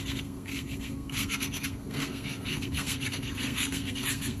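Foam sponge brush dabbing and rubbing wet paint onto paper: a run of faint, irregular scratchy strokes.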